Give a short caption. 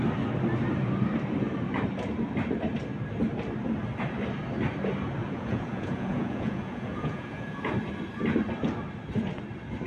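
Indian Railways LHB passenger coaches rolling past close by, with a steady rumble of wheels on rail and clickety-clack over the rail joints.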